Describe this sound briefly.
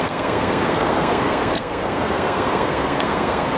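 A steady, fairly loud rushing noise outdoors.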